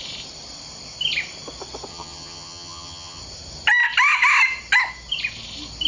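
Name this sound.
junglefowl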